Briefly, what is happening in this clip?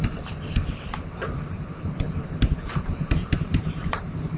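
Stylus tapping and scratching on a pen tablet while a chemical structure is written.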